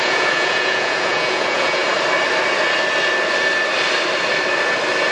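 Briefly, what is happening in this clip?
McDonnell Douglas F-4EJ Phantom II jet fighters taxiing, their J79 turbojet engines running at low taxi power with a steady roar and a continuous high-pitched whine.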